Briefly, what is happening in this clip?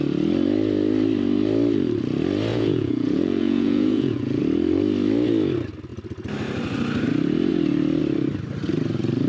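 Apollo RFZ pit bike's swapped-in 150cc single-cylinder four-stroke engine revving up and down as it is ridden over roots and logs on a forest trail.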